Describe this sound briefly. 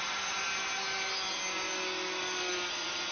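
Handheld electric power cutter running continuously as it cuts through a GRC fibre-cement board, its motor pitch wavering and dipping as the blade bites the board.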